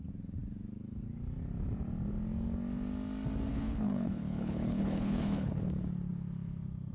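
Motorcycle engine revving under acceleration. Its pitch climbs, drops suddenly about three and a half seconds in, then holds and slowly sinks, with a short sharp click about five and a half seconds in.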